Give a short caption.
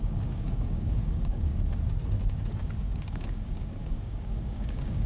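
Car cabin noise while driving: a steady low rumble of engine and road, with a few faint clicks.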